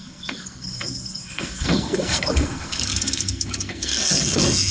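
Fishing reel ticking quickly as its handle is cranked to take in line, growing louder over the last couple of seconds. A few light knocks on the aluminium boat come in the first half.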